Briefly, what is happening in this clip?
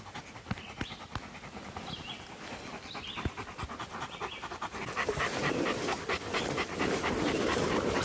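A Rottweiler and a German Shepherd panting hard, in fast even breaths, from the exertion of a hike.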